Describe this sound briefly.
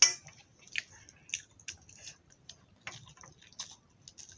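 Fingers mixing rice by hand on a plate, with irregular sharp clicks and taps as the fingers strike the plate.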